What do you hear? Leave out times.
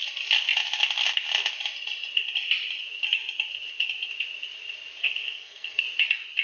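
Black mustard seeds and chopped green chillies spluttering and crackling in hot oil in a steel pan as a tadka (tempering) fries.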